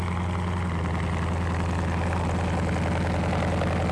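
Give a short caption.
Two short car-horn chirps.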